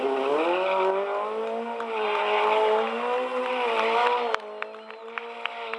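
Sport motorcycle engine held at high revs as the leaning bike is spun in circles on the tarmac, its pitch wavering up and down. The revs drop about four and a half seconds in, followed by a run of sharp ticks.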